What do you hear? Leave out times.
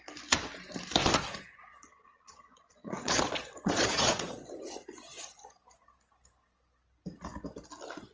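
Gift-wrapping paper being torn and crumpled by hand in irregular bursts of rustling.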